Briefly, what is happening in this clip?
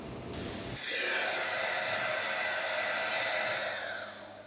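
Large CNC milling machine cutting a steel block.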